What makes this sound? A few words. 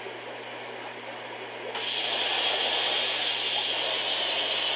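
TIG welder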